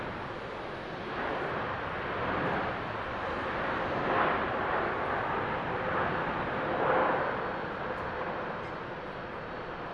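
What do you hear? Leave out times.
Jet engines of a Boeing 747-8 (four GE GEnx-2B) during landing and the landing roll.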